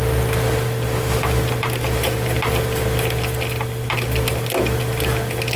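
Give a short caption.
Light clicks and ticks of a small screwdriver turning screws into a blood pressure monitor's circuit board and plastic case.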